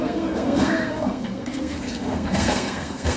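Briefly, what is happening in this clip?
A metal spoon clinking and scraping against a stainless steel rice bowl and an earthenware soup pot as rice is scooped into the soup and stirred, with many short clinks throughout. Voices chatter in the background.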